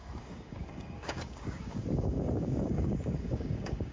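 Boot of a BMW 4 Series convertible being unlatched and opened, with a sharp click about a second in and another near the end, over low, uneven rumbling handling and wind noise on the microphone that grows louder in the second half.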